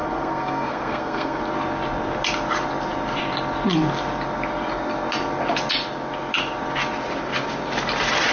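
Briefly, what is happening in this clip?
Close-up chewing of a fried cheesecake bite: scattered wet mouth clicks and smacks over a steady background hum.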